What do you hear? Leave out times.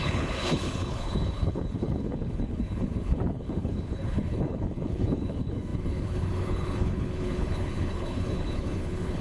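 Jet engines of a Boeing 767-300 freighter running at idle during pushback: a steady low rumble with a thin high turbine whine.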